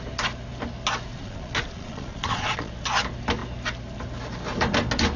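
A utensil stirring and scraping through a ground beef and vegetable filling in a nonstick frying pan, a run of irregular scrapes that come faster near the end, over a low sizzle of the mixture simmering in teriyaki marinade.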